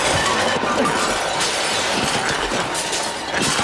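Crockery and glassware being smashed: plates, cups and glasses breaking and clattering in a rapid, continuous run of crashes.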